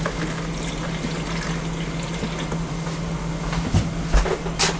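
Water running steadily from a tap into a vessel, over a low steady hum, followed by a few sharp clicks and knocks near the end.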